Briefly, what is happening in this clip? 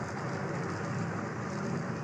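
Mirage volcano attraction erupting.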